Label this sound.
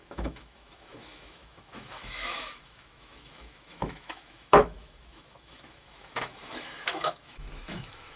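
cordless drill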